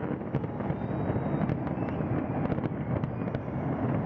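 A large fireworks display going off: a dense, unbroken din of bursts with sharp cracks and pops several times a second.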